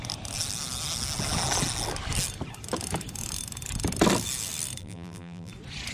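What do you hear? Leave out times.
Fishing reel being cranked with ratcheting mechanical clicks and rod-handling knocks while a hooked bass is played on a bent rod.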